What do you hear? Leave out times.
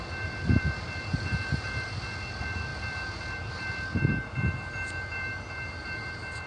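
A train passing, its low rumble fading away, with a few dull thumps.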